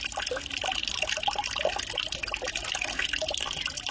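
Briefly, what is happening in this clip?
Nature recording of running water: a steady trickling with many small drips and splashes.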